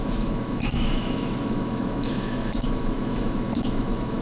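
Computer mouse clicking: a quick pair of clicks, then single clicks roughly a second apart.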